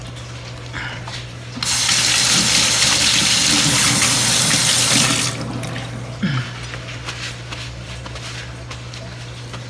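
Kitchen faucet running into a stainless steel sink while hands are rinsed, a steady rush of water for about three and a half seconds that starts about one and a half seconds in and shuts off sharply.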